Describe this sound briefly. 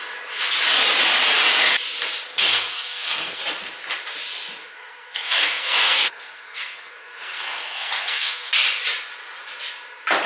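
Scraping and rubbing from plasterboard work: a filling knife drawn over plasterboard joints and sheets of plasterboard being handled. It comes in short, irregular strokes.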